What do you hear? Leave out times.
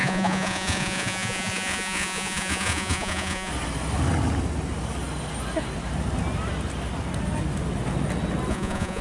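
V8 exhaust of a Mercedes-AMG C63 saloon driving past at low speed.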